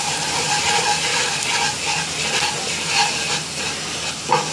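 Wooden spoon stirring and scraping minced shallots, garlic and flour through melted butter in a stainless steel frying pan, over a soft low-heat sizzle, the flour being cooked into a roux. A single short knock near the end.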